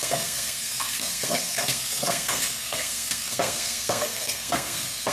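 Chicken pieces sizzling in oil in a wok as they begin to cook, with a spatula repeatedly scraping and knocking against the metal pan while they are stirred.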